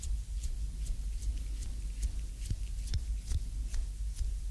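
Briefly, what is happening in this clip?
Thumb pressing and kneading the skin at the base of the toes of a bare foot during a reflexology foot massage, heard close up through binaural microphones.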